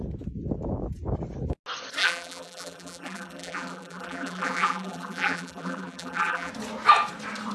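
Corgi puppies and an adult corgi yipping and barking in quick, high-pitched cries, many overlapping. A low rumble comes before them and cuts off about one and a half seconds in.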